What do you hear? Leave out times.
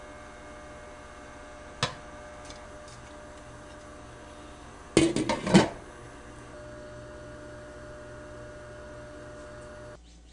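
Kitchen dishes, pans and utensils clinking and clattering in separate bursts.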